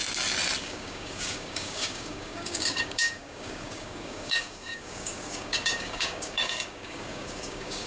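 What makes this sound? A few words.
arc welder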